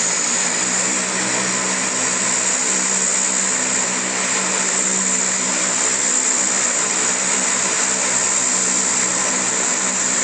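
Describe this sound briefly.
The Super Guppy's Allison turboprop engines running steadily on the ground.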